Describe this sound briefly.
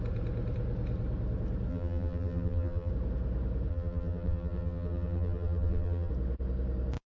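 Cessna's engine running steadily, heard from inside the closed cabin as a constant low drone.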